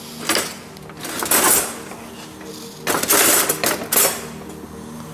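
Kitchen utensils clattering and rattling in several short bursts, about a second apart, as a drawer of utensils is rummaged through.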